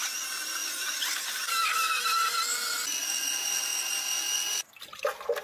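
Electric juicer's motor running with a steady whine while whole fruit feeds down its chute; the whine shifts in pitch about two and a half seconds in and cuts off suddenly about four and a half seconds in, followed by a few small clicks.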